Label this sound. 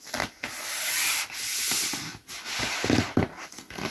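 inflatable pool ring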